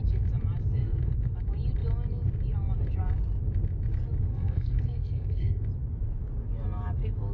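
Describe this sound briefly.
Steady low rumble inside a moving car's cabin, from the engine and tyres on the road.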